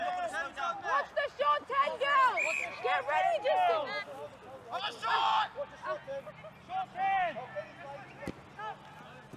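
Several voices calling and chattering at once across an open sports field, overlapping so that no words come through, with one louder shout about five seconds in.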